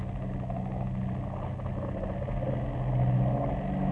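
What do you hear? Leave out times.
Droning sound-design score: several steady deep hum tones over a low rumble, slowly growing louder.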